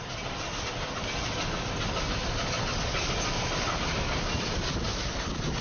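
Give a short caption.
Steady rushing noise of Nickel Plate Road 765, a 2-8-4 Berkshire steam locomotive, and its passenger train running past, mixed with wind on the microphone from a moving car.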